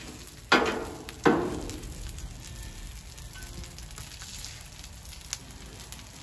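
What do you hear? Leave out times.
Hash browns sizzling on the steel plate of a Blackstone flat-top griddle.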